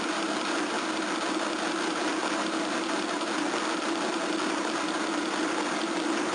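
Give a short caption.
Friden SW10 electro-mechanical calculator running through a long multiplication: its electric motor and geared mechanism run steadily while the carriage shifts along step by step. The motor's centrifugal governor is set slow to spare the mechanism.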